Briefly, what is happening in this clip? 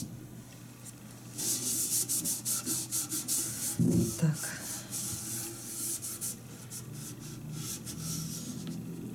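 A cloth rubbing back and forth on a chalk-painted metal watering can in quick repeated strokes, wiping off an inkjet-transferred image.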